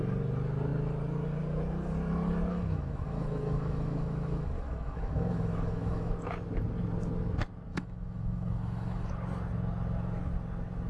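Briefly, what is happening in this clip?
Yamaha MT-07's parallel-twin engine running on the move.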